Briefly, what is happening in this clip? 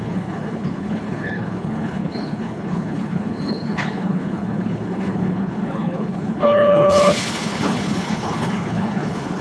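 Kobe Electric Railway 1100 series train standing at a platform, its equipment giving a steady low hum.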